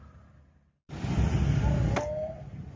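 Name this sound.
street noise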